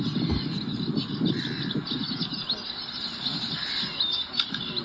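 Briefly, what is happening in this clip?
Small songbird chirping and singing in short repeated phrases, over a low rumbling noise.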